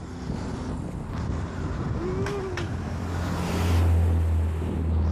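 Motor traffic passing close by on a highway, with one vehicle's low engine drone swelling to its loudest about three and a half to four and a half seconds in.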